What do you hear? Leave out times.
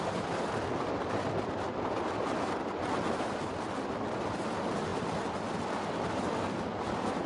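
A vehicle driving along a road: a steady engine rumble under heavy wind noise buffeting the microphone.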